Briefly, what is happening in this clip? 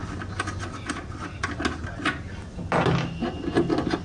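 Irregular clicks and small knocks of an antenna being handled and fitted onto the connector on top of a metal ammo-can radio box.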